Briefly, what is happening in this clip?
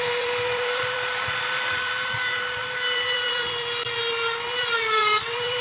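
Handheld mini rotary tool running at high speed, a steady high whine whose pitch dips slightly as the bit bears on a small metal piece.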